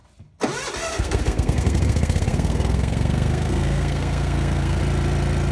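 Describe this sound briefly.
Gasoline engine of a Lincoln Ranger 250 engine-driven welder being started. The electric starter cranks with a whine, and after a short break it cranks again.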